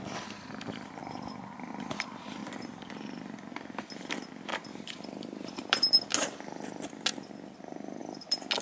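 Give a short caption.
Ragdoll kitten purring steadily, with scattered light clicks and taps as she paws at a plastic ball-track toy.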